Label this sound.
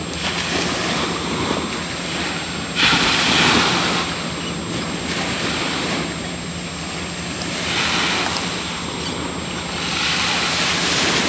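ocean waves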